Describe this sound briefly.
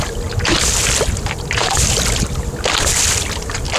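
Water slapping and splashing against the hull of an 11-foot Snark sailboat under sail.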